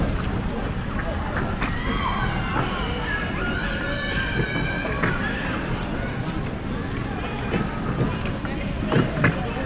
Lake with people sailling small wooden boats, Bom Jesus de Braga Sactuary. Recorded with SD mixpre6 and AT BP4025 XY stereo microphone.
8 September, 16:40